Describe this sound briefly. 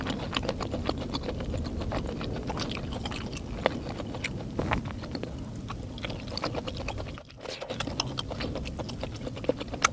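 Close-miked chewing and mouth sounds of a person eating, with many small wet clicks and smacks.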